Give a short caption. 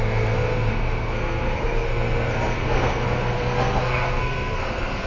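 Tobu 10030 series electric train running, heard from inside the car: a steady low hum under a motor and gear whine that rises slowly in pitch as the train gains speed.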